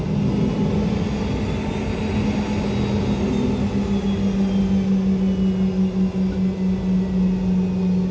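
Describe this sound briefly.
Jet airliner engines running steadily with a low hum.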